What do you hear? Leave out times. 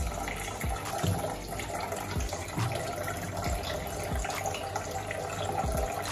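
Water running steadily from a kitchen tap into a sink, with a few short knocks as things are rinsed and handled under it.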